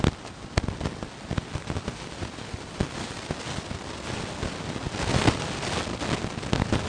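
Rustling and crackling as the dogs scramble through the garden plants and grass, with sharp irregular clicks, busiest about five seconds in.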